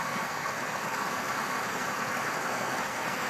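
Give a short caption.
Engine driving a large irrigation water pump, running steadily, with water gushing from the pump's outlet pipe.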